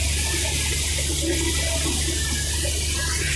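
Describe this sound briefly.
Riverboat's engine droning steadily under the rush of water along the hull, with faint voices in the background.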